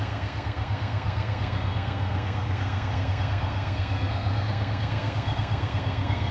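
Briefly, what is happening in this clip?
Freight train with BNSF diesel locomotives pulling covered hopper cars rolls past.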